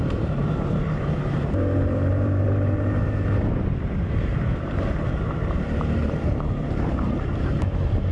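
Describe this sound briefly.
Kawasaki KLX 150L's single-cylinder four-stroke engine running under way, its pitch stepping up and down with throttle and gear changes, with wind noise on the microphone.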